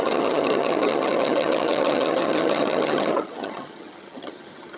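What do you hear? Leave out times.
Domestic sewing machine stitching with rapid, even needle strokes.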